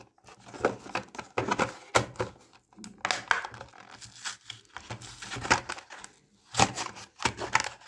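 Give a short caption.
A Hot Wheels blister pack being torn open by hand: the plastic blister crinkles and crackles and the cardboard card tears and peels, in an irregular run of crackles and clicks with a few short pauses.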